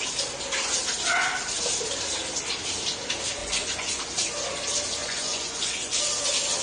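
Spicy rabokki sauce with noodles and rice cakes sizzling and bubbling in a frying pan as it cooks down, a steady crackling hiss.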